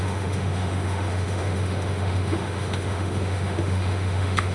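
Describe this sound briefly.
Bitter melon and tomato simmering in a little broth in a wok, a steady soft sizzle and bubbling over a constant low hum.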